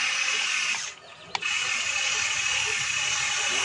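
Electric drive motors of a large remote-control Komatsu PC210-10 excavator model whirring steadily as the boom is raised. They stop for a moment about a second in, a sharp click sounds, and they run again.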